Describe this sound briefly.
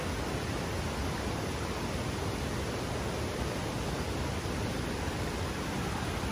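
River water pouring over a small stone weir and rushing through white-water rapids, a steady, even rushing that does not let up.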